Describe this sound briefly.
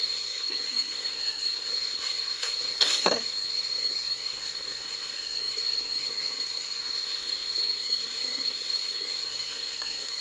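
Dry sticks and brush being handled at a small campfire that is being built up for embers.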